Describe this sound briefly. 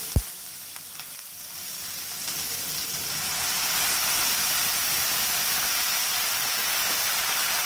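Onions and dried red chillies frying in hot oil in a non-stick kadai, sizzling as they are stirred.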